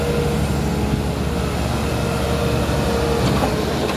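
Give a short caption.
Bobcat skid-steer loader's diesel engine running steadily as the machine works, lifting and carrying a bucket of dirt.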